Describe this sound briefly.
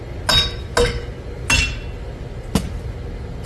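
Metal hoe (jembe) blade chopping into hard, rocky garden soil.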